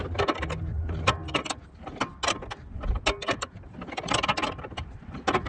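Irregular metallic clicks and clinks of hand tools on a garden tractor's mower deck, coming in small clusters as the deck-height adjustment nut is worked.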